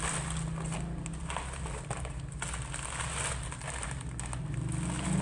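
Crinkling and rustling of plastic packaging as small snack packets are pulled out of a large clear plastic bag, in many short crackles. A steady low hum runs underneath.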